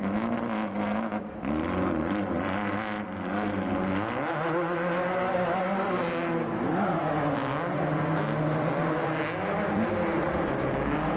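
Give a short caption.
Off-road racing engines revving hard, the pitch climbing and dropping again and again as the vehicles accelerate and back off through a rocky wash.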